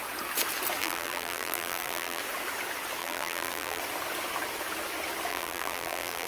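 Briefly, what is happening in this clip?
Shallow creek water running steadily over rocks.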